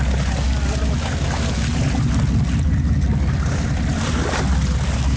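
A boat's engine running steadily, with water splashing and washing against the hull.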